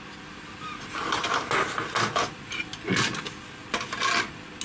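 Handling noises from a small circuit board and a thin insulating sheet being moved over an opened metal instrument chassis: a run of clicks, scrapes and rustles, with one sharp click a little after two seconds in.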